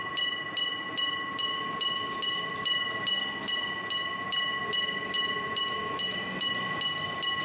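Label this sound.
crossing bell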